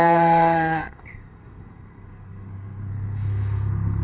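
A man's voice holding a long, steady hesitation vowel for about a second before it drops off. Then a low rumble swells up, loudest near the end.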